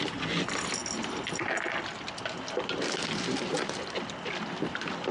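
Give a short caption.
Raccoons eating and moving about on a paved patio: scattered, irregular small clicks and scuffs.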